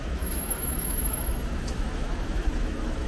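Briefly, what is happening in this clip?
Street traffic noise: car engines running and passing on a busy street, a steady low rumble.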